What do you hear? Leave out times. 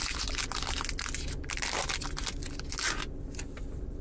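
Plastic-foil wrapper of an NBA Hoops basketball trading card pack crinkling and tearing as it is opened, in irregular bursts of rustling with short pauses.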